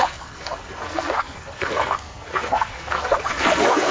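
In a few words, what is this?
water splashing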